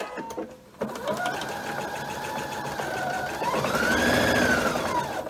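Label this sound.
sewing machine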